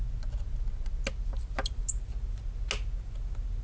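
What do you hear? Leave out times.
Scattered small, sharp clicks and taps of gloved fingers handling the small metal and plastic parts inside an opened iPhone 11 Pro Max.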